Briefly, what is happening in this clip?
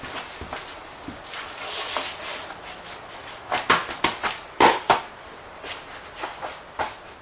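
Interlocking floor mat tiles being laid and pressed together on a concrete floor: soft, irregular taps and knocks at uneven intervals.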